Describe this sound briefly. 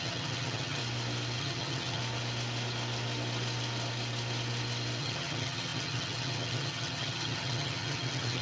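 South Bend metal lathe running steadily with its tool turning a small round part, a constant motor hum under a dense cutting noise.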